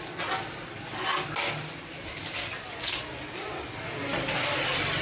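Kitchen utensil knocking against an aluminium pot: two sharp knocks about one and a half seconds in, the second the loudest, and a lighter knock near three seconds, followed by a soft steady hiss.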